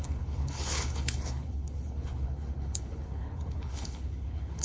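Plastic cover film on a diamond-painting canvas crinkling and rustling as it is handled and flexed, with a few light clicks, over a steady low hum.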